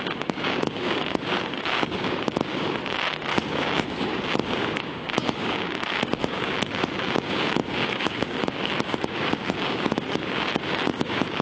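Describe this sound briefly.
Aerial firework shells bursting in rapid, continuous succession during a professional pyrotechnic display, a dense run of bangs and crackles.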